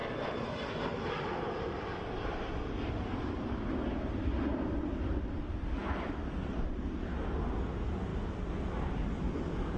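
Airliner jet engines running loud and close, a steady roar whose deep low rumble grows stronger about halfway through.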